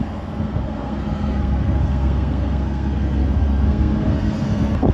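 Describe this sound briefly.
Tractors working a grass-silage clamp.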